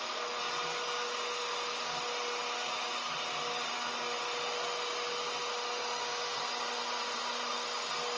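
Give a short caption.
CNC router spindle running steadily as its 60-degree V-bit engraves a wooden board in a pocket cleanup pass: a constant whine over a hiss, with some of the tones coming and going as the cut goes on.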